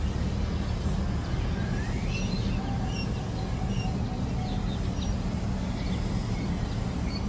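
Newly hatched coturnix quail chicks peeping faintly, a scatter of short high chirps and a few rising calls, over a steady low background hum.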